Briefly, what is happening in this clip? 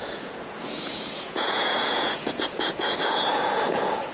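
Steady rush of the river.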